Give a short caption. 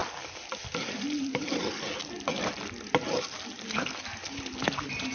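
Duck meat sizzling in a clay pot in the juices it has let out, with no water added, while a wooden spatula stirs and scrapes through it. Scattered clicks of the spatula run through the sizzle.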